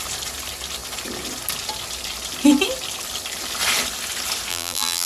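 Metal spatula stirring and scraping thick jengkol rendang in a wok, over a faint sizzle of the reduced sauce frying, with a couple of louder scrapes late on.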